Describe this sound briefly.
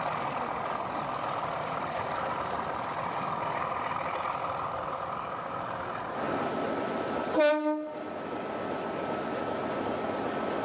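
Diesel locomotive engine running steadily.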